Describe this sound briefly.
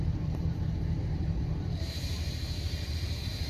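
A steady low engine rumble.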